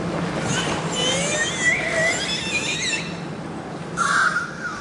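Killer whale calling: a run of wavering, squealing whistles in the first three seconds, then a louder, lower wavering call about four seconds in.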